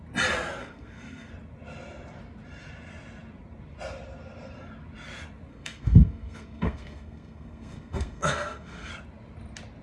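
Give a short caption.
Heavy breathing with hard exhales from a man doing dumbbell burpees with a curl and press. There are a few dull thuds on the carpeted floor from the reps.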